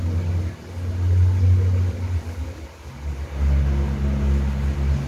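A vehicle engine running with a low rumble; it dips about two and a half seconds in, then comes back as a steady low hum.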